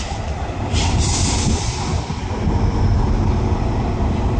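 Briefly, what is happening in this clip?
Reversing truck: the reverse alarm beeps steadily over the running diesel engine of a Mitsubishi Fuso Super Great tractor unit, as it backs its trailer into place.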